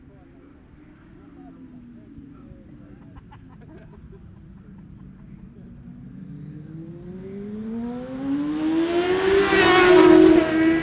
Jacksons Ln, Scarborough, UK - olivers mount road racing 2021 ...
bob smith spring cup ... classic superbikes qualifying ... luhd pm-01 mics to zoom h5 ...